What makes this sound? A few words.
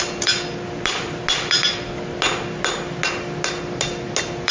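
hammer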